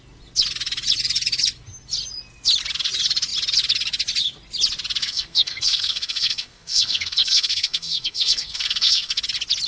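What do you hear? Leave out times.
House sparrows chirping, a dense run of quick, overlapping chirps broken by short pauses.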